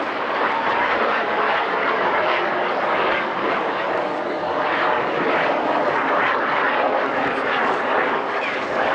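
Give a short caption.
Two BAC Jet Provost T.5 jet trainers flying overhead in formation, their single Viper turbojets giving a loud, steady rushing jet noise.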